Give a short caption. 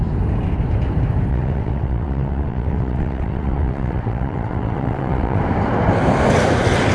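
Freight boxcars rolling past at close range: a steady low rumble of steel wheels on rail.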